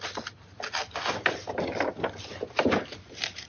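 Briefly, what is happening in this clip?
Brown paper grocery bag rustling and crinkling as it is handled and torn open, a run of short irregular crackles.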